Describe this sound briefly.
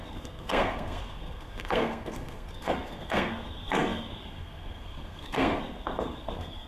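Kitchen knife slicing a carrot on a plastic cutting board.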